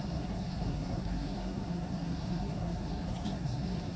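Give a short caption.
Outdoor background ambience.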